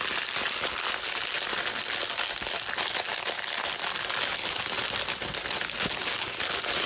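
Clear plastic packaging crinkling continuously as it is handled and unwrapped from around a bundle of small bags of diamond painting drills, with a steady crackle of many small clicks.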